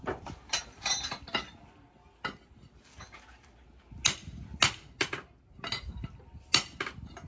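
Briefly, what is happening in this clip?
Hand hammer striking a red-hot steel bar on an anvil while a crowbar is forged.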